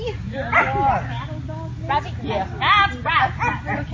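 A dog barking on an agility run, a string of short, high barks, the loudest about a second in and another cluster around the three-second mark.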